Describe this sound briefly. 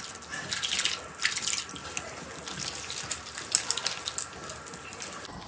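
Plastic cling film crinkling and rustling as it is pulled from its roll, torn off and stretched over a glass bowl.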